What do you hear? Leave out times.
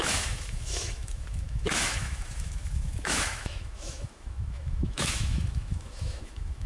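Axe chopping branch wood.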